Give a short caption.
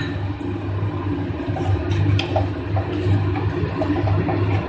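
Metal spoon stirring milk and vermicelli in a steel pot.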